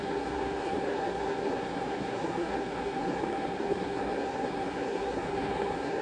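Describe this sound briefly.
Steady machine hum with a constant whine and an even hiss, unchanging throughout.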